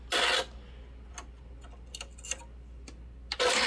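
Light clicks and ticks from handling a 10-needle embroidery machine while it is threaded by hand. There is a short, louder clack about a third of a second in and a few sharper bursts near the end.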